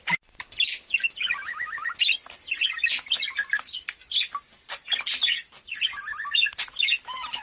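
Male budgerigar warbling: a rapid, near-continuous chatter of short chirps, clicks and squeaky notes.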